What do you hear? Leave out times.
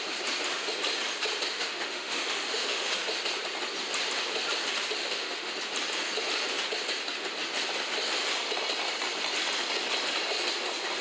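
A freight train of container wagons behind an EF210 electric locomotive rolling past close by: a steady loud rumble of steel wheels on rail with rapid clickety-clack over the rail joints.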